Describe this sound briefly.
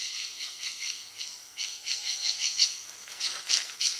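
Birds calling. First comes a long stretch of fast, high, pulsing chatter.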